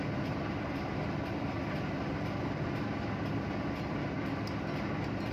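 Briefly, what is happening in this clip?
Steady drone of ship's machinery, an even hum with several steady low tones, with a few faint clicks as plastic terminal blocks and wiring are handled.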